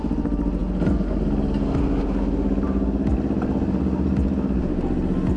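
Kawasaki Ninja 400's 399 cc parallel-twin engine running steadily at low revs.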